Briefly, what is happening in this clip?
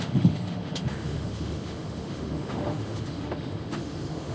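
Cabin running noise of a Queensland Rail Tilt Train travelling at about 90 km/h: a steady low rumble with occasional light clicks and knocks.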